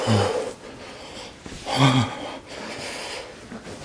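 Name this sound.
breathing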